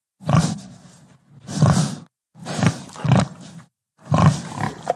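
Pig grunting: a run of loud, rough grunts about one a second, with a few shorter ones near the end.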